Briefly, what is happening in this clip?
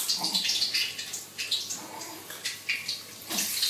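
Water poured from a plastic bowl splashing over a baby and onto a tiled floor in a series of splashes.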